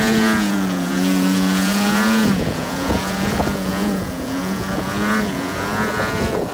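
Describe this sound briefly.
Desert Aircraft DA-70 twin-cylinder two-stroke gasoline engine of a Flex Innovations Mamba 70 aerobatic RC plane hovering on its propeller, its note rising and falling as the throttle is worked to hold the hover.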